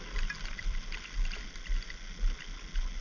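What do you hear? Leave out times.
Wind rumbling on the microphone in uneven gusts.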